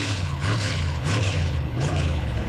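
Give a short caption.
Lifted Chevy S-10 Blazer mud truck's engine revving hard on a mud race track, its pitch climbing under acceleration and dropping off repeatedly.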